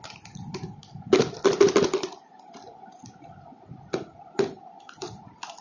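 Clear plastic tub with a snap-on plastic lid being handled and opened, the plastic pieces inside rattling in a quick burst about a second in, then several single sharp plastic clicks.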